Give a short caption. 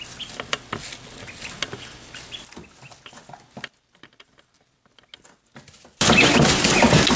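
A black crested duckling peeping in short, high, rising chirps, with light taps as it pecks at a rose stem's leaves on a wooden table.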